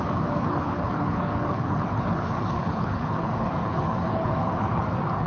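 Automatic car wash running: a steady rush of water spray and machinery with a few faint steady hums, heard from inside the car.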